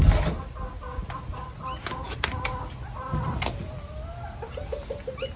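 Domestic hens clucking, with a quick run of short clucks about four and a half seconds in. A dull low thump comes near the start.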